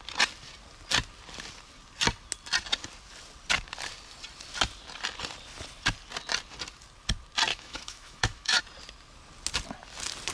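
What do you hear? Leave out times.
Spade blade chopping repeatedly into grassy forest soil and flinging out dirt.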